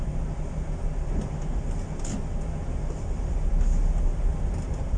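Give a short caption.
Steady low rumble aboard a tanker under way in rough seas.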